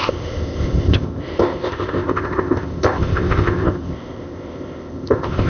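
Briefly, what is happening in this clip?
A large metal coin scratching the coating off a lottery scratch-off ticket: faint rasping strokes, broken by a few sharp clicks.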